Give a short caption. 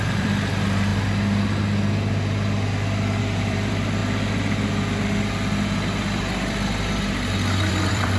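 Bobcat 323 mini excavator's diesel engine running steadily while the boom, bucket and swing are worked.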